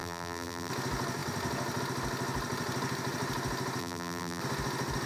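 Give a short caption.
Freshly installed replacement engine of an Alpha moped, a single-cylinder four-stroke, idling steadily at an even speed.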